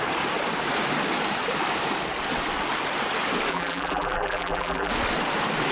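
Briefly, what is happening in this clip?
Sea waves breaking on a rocky shore.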